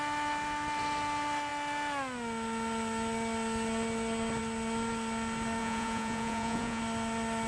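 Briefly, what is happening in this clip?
RC airplane's small motor, heard close from the onboard camera, running with a steady whine.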